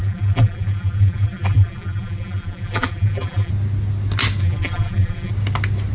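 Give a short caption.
Fingers poking and pressing thick, soft cream cheese slime, giving a few short sharp pops and clicks at irregular intervals.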